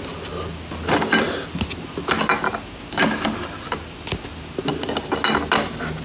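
Hard plastic card holders clicking and tapping as they are picked up and set on display stands: faint, irregular clicks.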